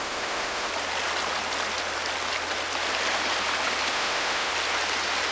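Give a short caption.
A river rushing over rapids: a steady, even rush of churning whitewater.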